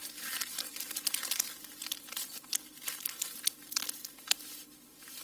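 A clear plastic bag of cremated ashes crinkling faintly as it is handled and turned in the hand, with irregular small crackles throughout.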